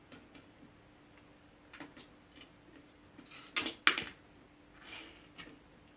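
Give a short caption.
Dry kibble clicking and rattling in a tiered plastic puzzle-feeder tower as a cat paws and noses at it: a scatter of light clicks.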